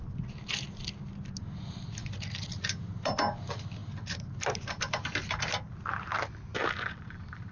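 Keys jangling and irregular sharp metal clicks and clanks as a hitch-mounted bike rack is fitted and locked into a truck's receiver, the loudest clank about three and a half seconds in. A steady low hum runs underneath.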